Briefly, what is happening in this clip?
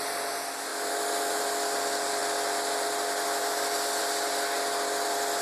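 Güde GHD-225 electric pressure washer running, its motor and brass pump giving a steady hum with a whine, while the jet from the 15° nozzle hisses against brick pavers.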